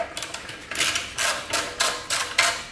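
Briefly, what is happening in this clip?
Ratchet wrench with a 12 mm socket clicking in quick, even strokes as it loosens an exhaust mounting bolt.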